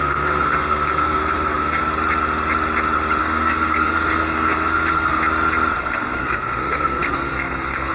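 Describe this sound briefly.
Street motorcycle engine running, heard faintly, with a steady note.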